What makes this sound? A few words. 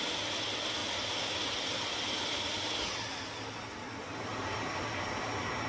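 miter saw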